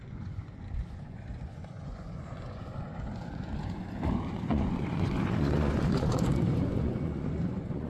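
An engine running under way, with wind buffeting the microphone; it grows louder from about halfway through.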